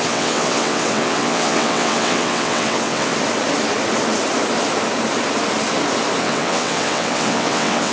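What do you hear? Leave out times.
Steady, even hiss at a constant level, with no distinct events.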